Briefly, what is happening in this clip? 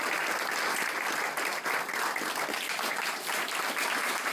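Crowd of people applauding, many hands clapping steadily.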